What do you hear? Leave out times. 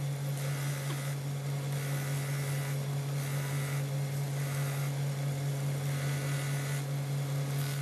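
A belt grinder runs with a steady motor hum while a steel knife blade is ground against the abrasive belt over its contact wheel. The grinding noise swells and eases many times as the blade is pressed on and lifted off.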